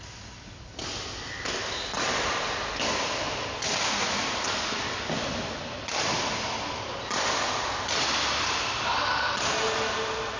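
Badminton rally: rackets striking a shuttlecock about once a second, each sharp hit ringing on in a large, echoing sports hall.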